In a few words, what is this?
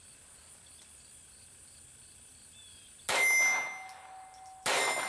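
pistol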